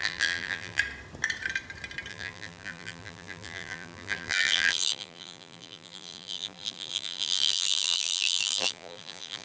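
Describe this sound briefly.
Plastic light-up ice cubes rattling and clinking against the inside of a large glass jar of water as the jar is shaken. It comes in bursts.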